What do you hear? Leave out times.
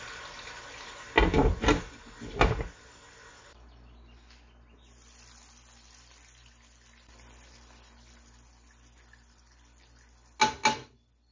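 Kitchen work with water.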